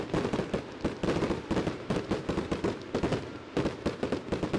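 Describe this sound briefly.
Fireworks display with aerial shells bursting in a dense, continuous barrage of rapid bangs and crackles.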